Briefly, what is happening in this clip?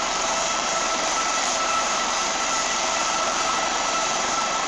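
Eurocopter AS365 Dauphin helicopter running on the ground with its main rotor turning: a loud, steady rushing of turbine and rotor noise with a constant high whine through it.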